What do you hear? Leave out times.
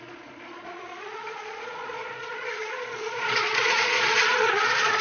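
Model train approaching and speeding past on the layout: its electric motor whines and rises in pitch as it comes closer, growing steadily louder.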